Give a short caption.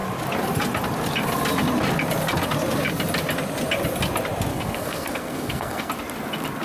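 Small narrow-gauge steam locomotive passing close alongside, with a busy run of clanks, knocks and wheel clicks over a steady noise.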